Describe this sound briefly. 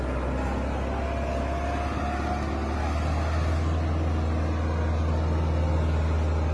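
Massey Ferguson 385 tractor's diesel engine labouring steadily under a heavy pull, a deep continuous drone at near-constant pitch. The strain is that of hauling an overloaded sugarcane trolley, enough to lift the tractor's front wheels.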